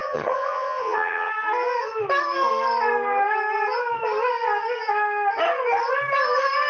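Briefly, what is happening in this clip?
Siberian husky howling on and on.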